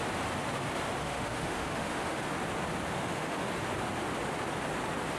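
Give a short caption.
Steady rush of river water churning white past bridge piers.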